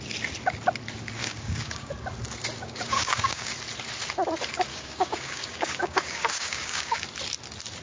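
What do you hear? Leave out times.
A flock of chickens clucking, with many short calls scattered throughout.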